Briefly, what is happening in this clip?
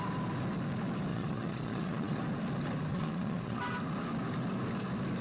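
Very loud, distorted, steady rumble like heavy street traffic.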